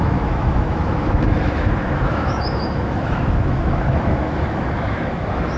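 Wind buffeting the microphone over a low outdoor rumble, with a small bird chirping briefly twice.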